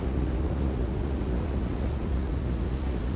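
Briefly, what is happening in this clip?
Wind buffeting the microphone over the steady rush of open-sea waves. A faint hum comes and goes behind it.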